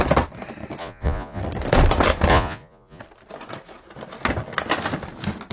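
Cardboard box and clear plastic clamshell of a computer mouse's packaging being pulled open and handled: a run of irregular crackles, crinkles and scrapes of card and plastic, with a short lull about halfway.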